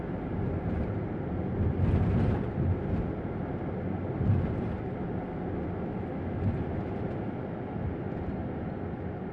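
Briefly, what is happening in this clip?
Diesel engine of an Isuzu Turquoise Euro 6 midibus idling steadily while the bus stands still.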